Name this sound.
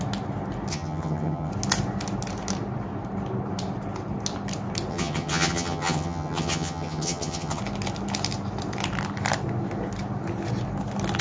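foil wrapper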